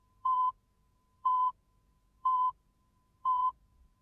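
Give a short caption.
Video countdown leader beeps.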